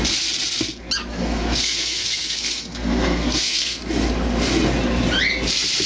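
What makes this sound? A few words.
rattling kernels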